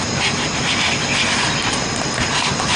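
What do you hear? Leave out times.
Occasional brief rustles and scrapes of nylon multi-tool pouches and a metal extension bar being handled on a cardboard box, over background birds chirping and a steady high insect hum.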